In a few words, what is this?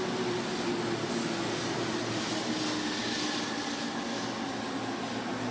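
train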